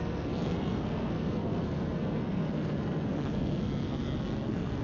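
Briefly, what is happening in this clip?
Motorcycle riding at road speed: a steady rush of wind buffeting the bike-mounted microphone over the engine and tyre noise.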